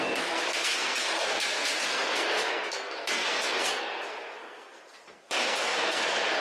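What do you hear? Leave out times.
Shotguns fired in quick succession by several shooters on a covered firing line, the shots overlapping with a long echo under the roof.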